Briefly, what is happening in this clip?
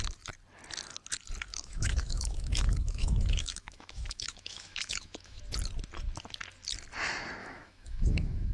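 ASMR ear-licking mouth sounds: many small wet clicks and smacks.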